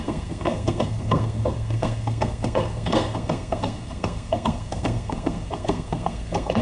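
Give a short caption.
Hand-tool work on a car's floor: light clicking and ticking of a screwdriver working at screws and small parts, broken by a few sharper metal knocks.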